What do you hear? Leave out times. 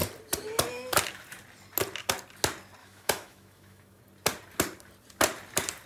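Irregular sharp taps and knocks of hard objects, often in quick clusters of several in a row, over a steady low hum.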